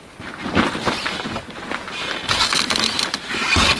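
Irregular rustling with scattered light knocks and clicks, busier in the second half: clothing and tent fabric moving as a person climbs out of a roof-top tent and down its ladder.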